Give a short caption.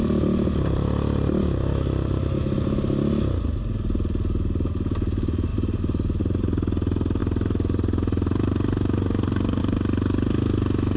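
Sport ATV engine running under throttle along a trail.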